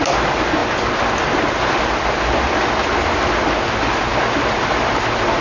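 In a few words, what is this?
click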